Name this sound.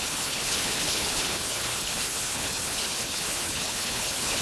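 hiss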